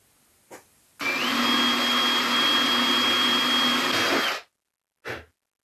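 A handheld electric power tool running at steady speed for about three seconds, with a steady hum and a high whine; it starts abruptly and cuts off suddenly. A short knock follows.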